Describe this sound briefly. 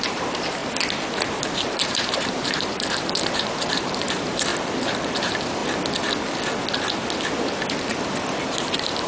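Maine Coon cat chewing a mouse.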